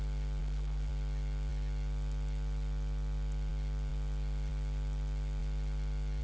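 Steady electrical mains hum: a low, unchanging buzz with a stack of overtones.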